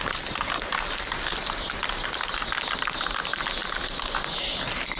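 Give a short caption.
Aerosol spray-paint can hissing in long bursts as paint is sprayed onto a concrete wall.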